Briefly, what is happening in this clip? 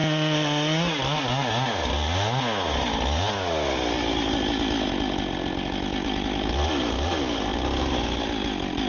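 Two-stroke chainsaw cutting at full throttle through a rack of stacked sawmill slabs. Its pitch sags several times as the bar binds in the crooked slabs.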